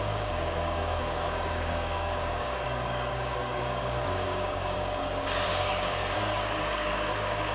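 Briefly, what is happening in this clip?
Large radio-controlled scale model helicopter hovering and flying low, its motor giving a steady whine over the rush of the rotor.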